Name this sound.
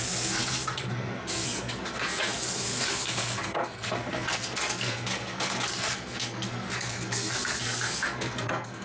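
spray paint can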